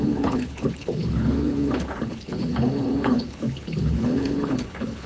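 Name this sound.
washing machine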